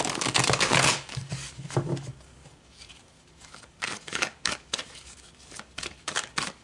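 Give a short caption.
A deck of cards being shuffled by hand.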